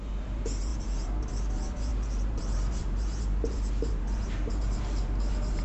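Marker pen writing on a whiteboard: a run of short, high strokes of the felt tip, one after another with brief gaps, as words are written out by hand.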